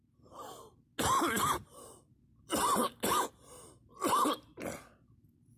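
A person coughing hard in a fit of harsh, hacking coughs that come in quick groups of two, with a softer cough before the first group and after the last.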